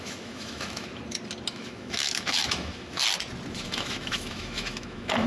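Hands and tools working the bolted axle-disconnect actuator housing loose from the Jeep's front axle: low handling noise with two short metal scrapes about two and three seconds in, and a sharp click near the end.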